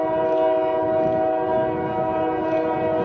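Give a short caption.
Multi-note locomotive air horn on the lead EMD SD40-2, CP 6018, held as one steady chord, over the low rumble of the approaching freight train, with regular clicks underneath.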